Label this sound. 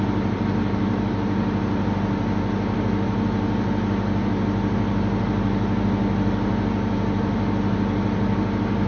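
machine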